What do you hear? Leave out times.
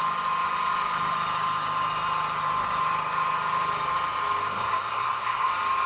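Milling machine spindle running steadily with a 1/8-inch two-flute end mill cutting a metal part, a constant high whine over a lower motor hum.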